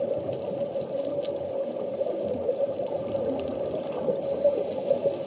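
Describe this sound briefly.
Underwater reef ambience picked up through a camera's waterproof housing: a steady, muffled water noise with scattered faint clicks.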